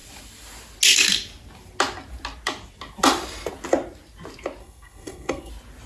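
Screwdriver turning out the screws on the rear panel of a home-theatre subwoofer cabinet: faint, irregular clicks and scrapes of the tip in the screw heads. The loudest clicks come about half a second in and again near the middle.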